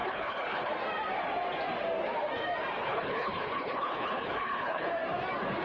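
Crowd of spectators in a gymnasium talking and calling out, many voices overlapping in a steady hubbub.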